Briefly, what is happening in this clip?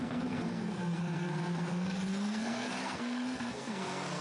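Drag-racing cars accelerating hard down the strip.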